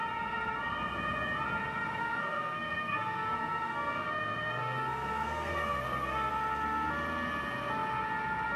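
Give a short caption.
Two-tone German fire-engine siren (Martinshorn) on a fire service equipment truck responding to an emergency, alternating steadily between two pitches.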